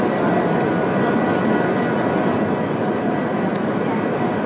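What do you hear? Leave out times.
Steady cabin noise of an airliner on its approach to land: a constant rush of engine and airflow noise heard inside the cabin, with a faint steady high whine.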